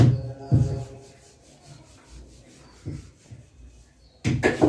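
Knocks and scraping of pans being handled on a gas stove while rotis are cooked: a few sharp knocks in the first second, a quiet stretch, then a quick burst of clatter near the end.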